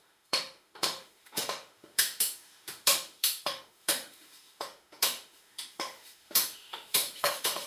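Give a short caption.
Butcher's cleaver chopping goat trotters and mutton on a wooden log chopping block. The chops are sharp and irregular.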